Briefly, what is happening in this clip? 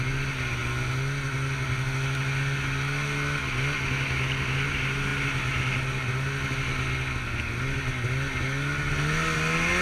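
Snowmobile engine running under throttle through powder.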